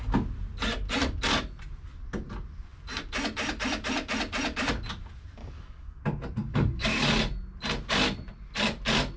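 Cordless drill run in short bursts, driving the original screws through a steel seat swivel plate into the seat base. It makes rapid runs of clicking and rasping, stopping and starting several times.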